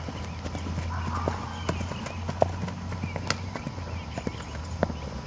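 A ridden horse's hooves striking grass turf: a run of irregular dull thuds and clicks as it moves around the paddock, over a steady low hum.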